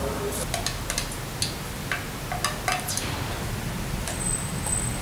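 Light, scattered clicks and taps of a wooden stirring stick knocking against a small steel pot of melted wax, with a faint high steady tone briefly near the end.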